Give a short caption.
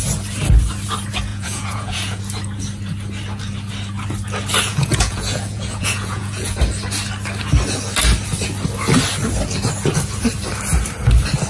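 A St Bernard and a chow chow puppy wrestling.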